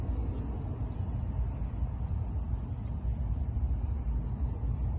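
Steady outdoor background: a low rumble with a constant high-pitched hiss, and no distinct event.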